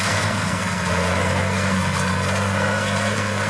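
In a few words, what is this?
tractor engine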